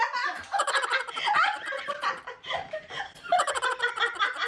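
Hearty laughter from a woman, breaking into rapid pulses in several long fits with short breaks between them.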